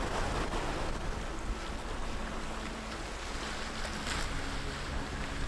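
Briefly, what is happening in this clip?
Wind buffeting the microphone over water rushing and waves slapping along a sailboat's hull under sail, a loud steady rush with a low rumble beneath.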